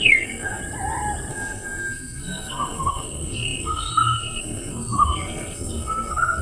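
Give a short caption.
Several wild birds calling: short falling whistles and quick rapid trills, one after another at irregular intervals. Under them runs a steady background hiss with a thin high-pitched hum.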